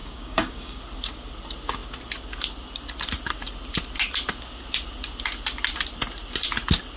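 Hard plastic parts of a Kotobukiya HMM Zoids Liger Zero Empire model kit clicking and snapping under the fingers as pieces are fitted and moved. An irregular run of light clicks, sparse at first and coming thick and fast from about two seconds in.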